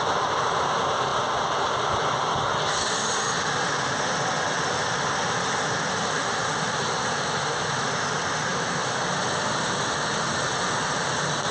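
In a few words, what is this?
rain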